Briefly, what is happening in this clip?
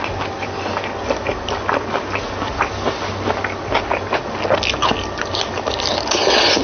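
Close-miked eating: chewing and biting on spicy jumbo cuttlefish and rice eaten by hand, a dense run of short wet clicks.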